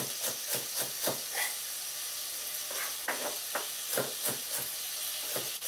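Knife chopping a bell pepper on a wooden cutting board: sharp knocks several times half a second in three quick runs. Under it a steady sizzle of vegetables frying in the pot.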